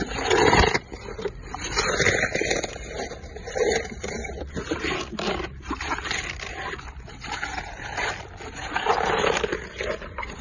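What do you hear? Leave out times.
A hippopotamus chewing a mouthful of cabbage, with wet crunching and mouth sounds. Loud bursts come irregularly.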